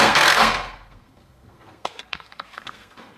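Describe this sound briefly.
Cordless drill driving screws into a wooden frame in two runs.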